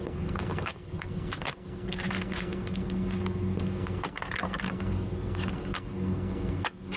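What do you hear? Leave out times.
Leather boot soles stomping and grinding on flattened Pringles-type potato chip cans on concrete: irregular sharp crunches and crackles, often several in quick succession, as the foil-lined cardboard tubes and their ends are crushed. A steady low hum runs underneath.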